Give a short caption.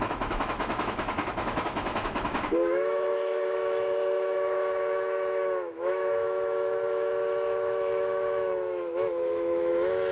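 A train running with a steady rumble and hiss.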